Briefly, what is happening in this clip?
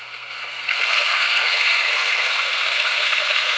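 iPhone's built-in 'Stream' background sound playing through the phone's speaker.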